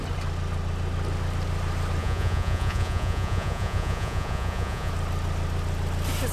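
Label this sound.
boat engine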